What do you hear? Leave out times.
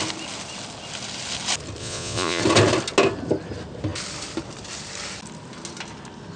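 Charred banana leaves and aluminium foil rustling and crackling as they are peeled away from a whole roasted mutton.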